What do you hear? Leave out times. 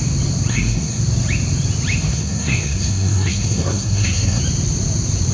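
Outdoor insect chorus: a steady high-pitched trill, typical of crickets.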